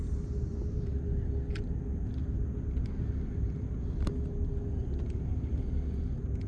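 Steady low engine rumble with a constant hum, and a couple of faint ticks.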